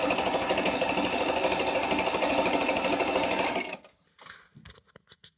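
Pfaff 294 sewing machine running steadily at speed, stitching through fabric with a fast, even needle rhythm. It stops abruptly about two-thirds of the way through, followed by a few faint clicks.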